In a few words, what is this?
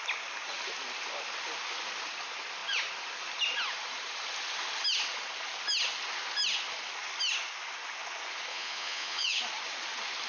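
animal calls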